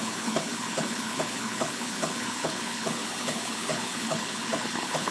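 Jura Impressa F50 espresso machine in steam mode: a steady hiss of steam through the professional milk frother, with a faint regular tick a little over twice a second from the machine's pump pulsing.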